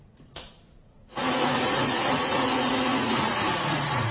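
Sujata mixer grinder grinding leftover cooked rice with water into a batter: the motor starts abruptly a little over a second in and runs loud and steady. A brief knock comes just before it starts.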